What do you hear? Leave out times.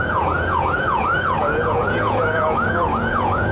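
Fire truck siren heard from inside the cab, loud: a slow rising and falling wail.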